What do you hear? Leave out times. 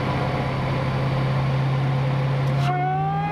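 Camaro ZL1's supercharged 6.2-litre LSA V8 running on a chassis dynamometer.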